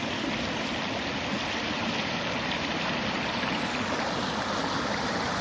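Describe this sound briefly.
Water rushing over rocks in a shallow riffle: a steady, even rush.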